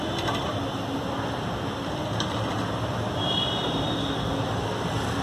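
Steady background hum and hiss, with a faint, short, high bird chirp about three seconds in.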